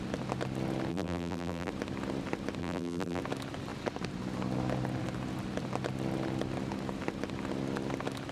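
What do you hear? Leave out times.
Steady rain pattering on wet pavement and foliage, a dense spray of drop ticks, over sustained low tones.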